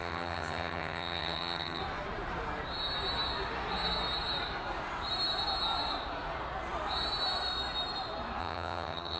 中正一分局, Taipei City - ' Passing ' protests
A lot of students and people in front of the police station to protest police unconstitutional, Traffic Sound, Students and people hands in the air and surrounded by riot police, Protest against police chief
Taipei City, Taiwan